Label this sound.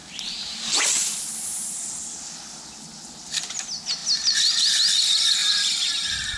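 fishing rod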